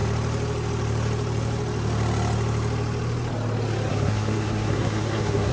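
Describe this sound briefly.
Tractor engine running steadily.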